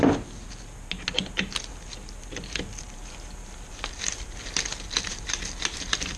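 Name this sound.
ratchet wrench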